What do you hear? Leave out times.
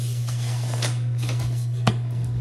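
Crackling and rustling of a vinyl decal sheet with its transfer tape as it is flipped over and smoothed by hand on a countertop: a scatter of light clicks and crinkles over a steady low hum.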